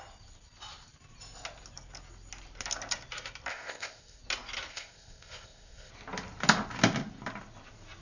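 PVC insulating tape being pulled off its roll and wound round a cable: a series of short tearing pulls, the loudest two about six and a half seconds in.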